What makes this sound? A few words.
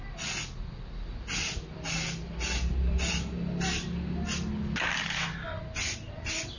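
spray paint can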